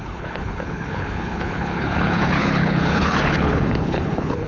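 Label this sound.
motor scooter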